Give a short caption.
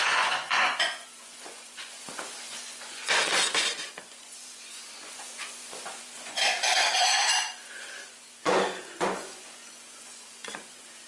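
Dishes and kitchenware being handled and set down.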